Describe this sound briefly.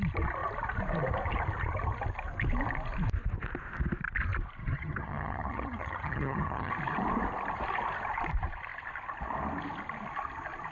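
Sea water gurgling and sloshing right at the microphone of a camera carried by a snorkeller, with irregular low thumps throughout.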